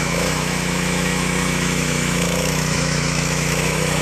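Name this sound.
rotary tiller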